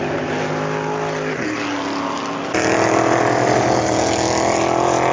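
Stock Car Brasil V8 race engines running at speed, their note stepping down in pitch about one and a half seconds in. About halfway through it cuts suddenly to a single louder, closer car's engine at a steady higher pitch.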